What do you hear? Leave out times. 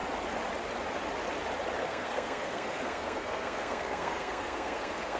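Soft, steady rush of flowing stream water, even and unbroken, with no rhythm or change.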